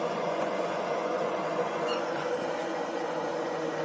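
A steady machine hum that does not change, with a few faint, short high squeaks over it.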